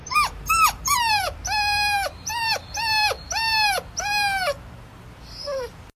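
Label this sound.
puppy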